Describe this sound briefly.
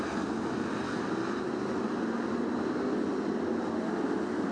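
A pack of BriSCA F1 stock cars racing, their V8 engines running together and rising and falling in pitch over and over as the cars go through the bends.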